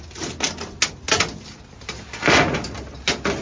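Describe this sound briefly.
Twin-wall polycarbonate greenhouse roof panels being handled in their aluminium frame: a run of light knocks and clicks.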